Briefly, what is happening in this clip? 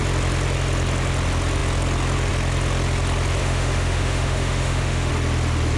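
Piper Pacer's piston engine and propeller running close by on the ground.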